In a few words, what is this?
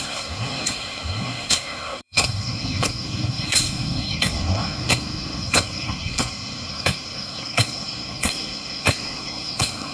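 chopping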